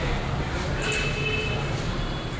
后里第一公有零售市場, Houli Dist., Taichung City - In the Market
In the Market, vendors selling sound, Few business market
22 January 2017, ~10:00